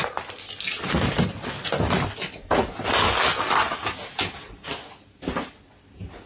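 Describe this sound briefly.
Paper drilling template and its tape being peeled off a plastic seatbox.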